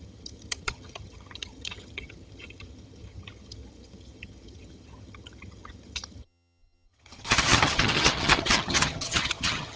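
White-tailed deer browsing twigs, its nibbling and chewing a faint scatter of small clicks and crunches. After a short cut-out about six and a half seconds in, several deer walk over snow, their hooves crunching in a loud, quick, irregular patter.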